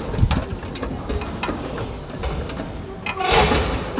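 Scattered light clicks and clinks from a loaded barbell and gym equipment, with a short hiss about three and a half seconds in.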